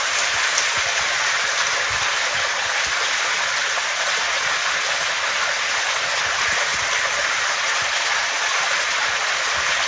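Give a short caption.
Water running into a koi pond: a steady splashing trickle that goes on unbroken.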